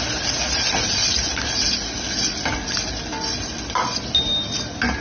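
Soy sauce sizzling in hot butter with garlic and ginger in a stainless steel saucepan while a wooden spoon stirs it. The spoon knocks sharply against the pot a few times, loudest about four seconds in.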